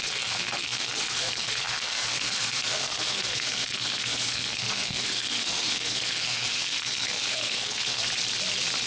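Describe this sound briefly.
Burger patties frying on a flat-top griddle: a steady sizzling hiss with fine crackling pops.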